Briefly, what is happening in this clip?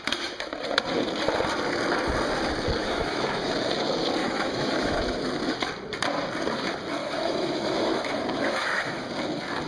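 Skateboard wheels rolling steadily over pavement, with sharp clacks of the board several times.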